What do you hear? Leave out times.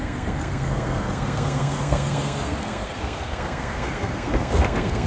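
Road traffic on a busy city street: steady noise of cars and vans driving past, swelling louder a few times as vehicles pass close by.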